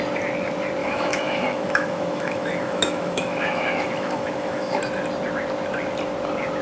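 Metal fork clinking and scraping against a china plate a few times while rice is picked up, over a steady hum.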